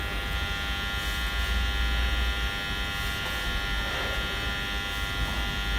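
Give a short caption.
Steady electrical buzzing hum made of many even tones over a low rumble.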